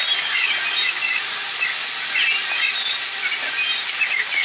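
Birds chirping: short high calls that fall in steps, repeated, over a steady hiss.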